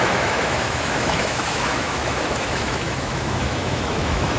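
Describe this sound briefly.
Ocean surf washing on a beach.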